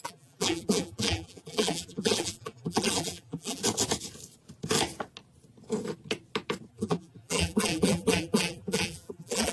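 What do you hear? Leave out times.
Kitchen knife chopping garlic and onion on a wooden cutting board: runs of quick, sharp chops with short pauses.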